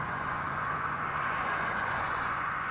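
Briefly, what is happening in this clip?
Road traffic on a multi-lane boulevard: a steady wash of passing cars.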